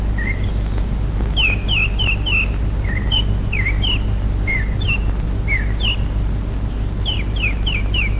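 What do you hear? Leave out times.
Nightingale singing: short, clear notes, often in quick runs of three or four, broken by pauses between phrases, over the steady low hum of an old film soundtrack.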